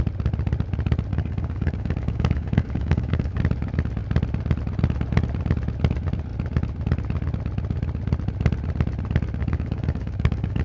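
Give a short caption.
Harley-Davidson Forty-Eight's 1200 cc air-cooled V-twin running through a Vance & Hines aftermarket exhaust: a dense stream of sharp, rapid exhaust pulses, fairly even throughout.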